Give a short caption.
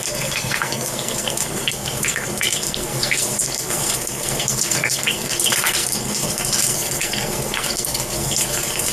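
Eggplant wedges frying in oil in a frying pan: a steady sizzle with scattered crackles and pops.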